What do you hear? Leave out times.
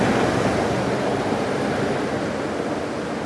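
Traffic noise in a motorway jam.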